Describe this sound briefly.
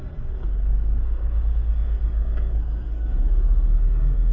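Car driving slowly, heard from inside the cabin: a loud, steady low rumble of engine and tyres on the road that swells and eases as it goes.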